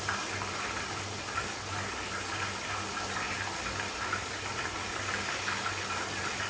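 Chicken frying in oil in a frying pan with its lid on: a steady sizzle with small crackles and pops from oil spattering under the lid. A faint low hum runs underneath.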